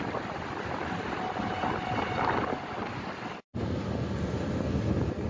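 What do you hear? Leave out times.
Wind buffeting the microphone of a motorcycle riding in city traffic, over the engine and road noise.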